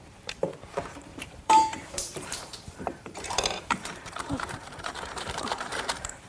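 A sharp metallic clink with a brief ring about one and a half seconds in, then a wire whisk rapidly stirring and scraping around the inside of a stainless steel mixing bowl.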